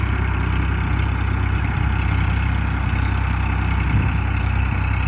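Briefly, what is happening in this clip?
Eicher 557 tractor's diesel engine running steadily under load as it drags a rear land leveller across loose soil.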